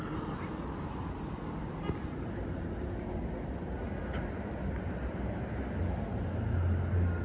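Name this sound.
car horn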